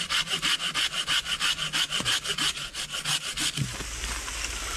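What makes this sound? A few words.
hand saw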